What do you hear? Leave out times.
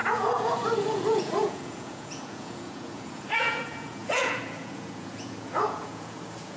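A dog barking.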